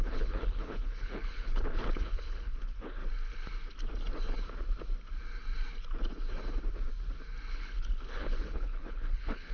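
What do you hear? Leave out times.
Stand-up paddleboard paddle strokes in calm sea water.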